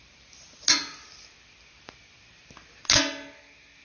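Two sharp knocks of the cardboard advent-calendar box being handled, about two seconds apart, the second followed by a brief ringing.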